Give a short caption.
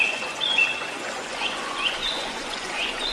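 Songbirds chirping over a steady rush of flowing water, a nature background track.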